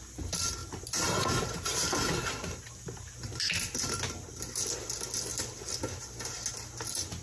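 Irregular metallic taps and clinks as a dog noses and eats treats from a stainless steel colander nested in a metal bowl, with treats dropped into it. The taps are busiest in the first half and thin out toward the end.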